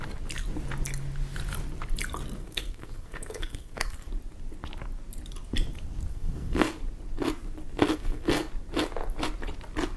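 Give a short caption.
A person biting and chewing crunchy food close to the microphone, with sharp crunches and wet mouth clicks.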